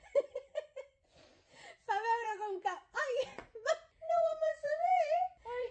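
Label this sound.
laughter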